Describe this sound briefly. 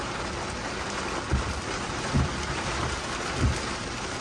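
Heavy thunderstorm rain beating steadily on a car's windshield and body, heard from inside the car.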